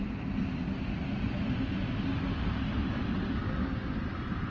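PKP Intercity EP07 electric locomotive moving along the tracks on a shunting run: a steady rumble with a low hum.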